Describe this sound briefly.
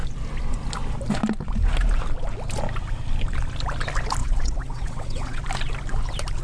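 Shallow muddy water sloshing and splashing in irregular strokes, over a steady low rumble.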